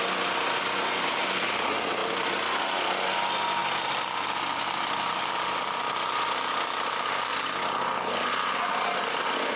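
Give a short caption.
Steady engine noise from asphalt-paving machinery: a small petrol vibratory plate compactor running continuously as it packs fresh asphalt, together with the engine of an asphalt paver.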